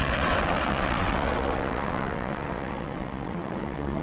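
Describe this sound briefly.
Road traffic: cars driving past close by over a steady traffic rumble.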